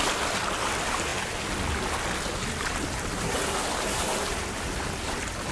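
Water rushing and splashing along the hull of a sailing yacht moving under sail, with wind buffeting the microphone. It is a steady noise with no engine running.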